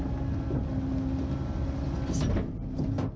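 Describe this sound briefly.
Rear-end garbage truck's hydraulic packer running a compaction cycle, sweeping and crushing bagged trash into the body. The truck's engine and hydraulics give a steady drone, broken by scattered clanks and crunches.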